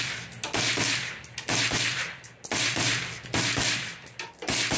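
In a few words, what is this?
rifle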